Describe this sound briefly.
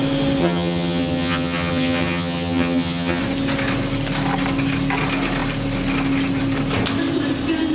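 A fishing boat's line hauler winding in a longline over its sheaves, with a steady mechanical hum of the deck machinery.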